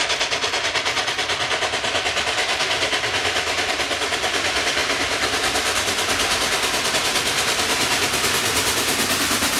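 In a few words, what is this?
steam locomotive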